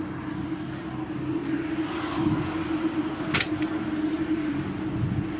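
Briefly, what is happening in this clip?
Subway station ambience.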